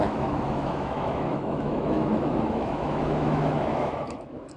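Steady motor-vehicle noise from passing road traffic, an engine hum with road noise, dying away about four seconds in; a few faint sharp clicks follow near the end.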